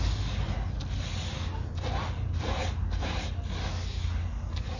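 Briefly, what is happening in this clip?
Gloved hand rubbing damp fishing earth across a mesh sieve, a run of repeated scraping, rustling strokes as the grains are pushed through the screen.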